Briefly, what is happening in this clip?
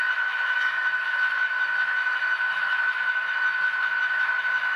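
HO scale model diesel locomotive's LokSound sound decoder playing a diesel engine running at low throttle as the locomotive creeps forward, with a steady high-pitched whine over a low hum.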